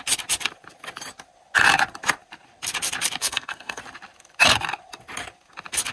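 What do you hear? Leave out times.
Hard plastic toy pieces clicking and knocking together as toy vegetables and a plastic pot are handled on a toy kitchen. The clicks come in scattered runs of quick taps.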